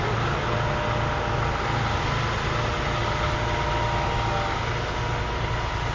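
Heavy diesel engine of a concrete pump truck running steadily, with a faint steady whine above the rumble.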